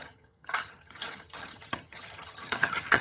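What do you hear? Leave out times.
A clear plastic hardware bag crinkling as hands open it and take out steel bolts.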